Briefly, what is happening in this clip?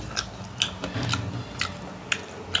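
Close-up chewing and biting on crunchy food, mainly fried namkeen mixture and cucumber eaten with soaked rice, heard as many short, crisp crunches at an uneven pace.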